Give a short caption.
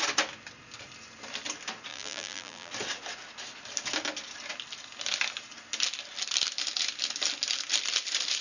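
Plastic seasoning sachet crinkling as it is torn open and shaken out over dry instant noodles.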